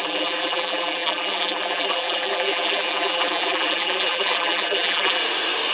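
Boeing 747-400's four jet engines at take-off power, heard from a distance as a steady rushing roar with a thin high tone, growing a little louder toward the end.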